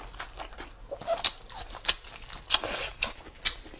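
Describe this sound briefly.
Close-miked mukbang eating: a person slurping wide noodles and chewing, with many small wet clicks and smacks.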